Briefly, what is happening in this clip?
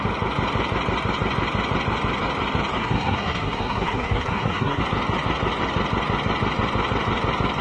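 John Deere 60's two-cylinder engine idling steadily, a fast, even pulsing beat.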